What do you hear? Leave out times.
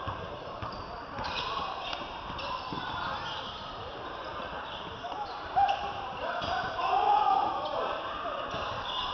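Basketball game sounds in a large gym: a ball bouncing on the hardwood court under a steady mix of players' and spectators' voices, with a few sharper thumps.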